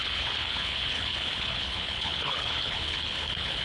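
Light rain falling onto standing floodwater on a street, a steady soft hiss with a few sharper single drop sounds.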